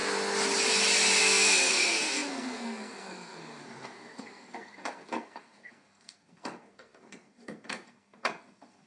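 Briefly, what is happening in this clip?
Panasonic MC-E47 upright vacuum cleaner's 700 W motor running steadily, with loud hissing rushes of air as the hose and its nozzle suck at the carpet.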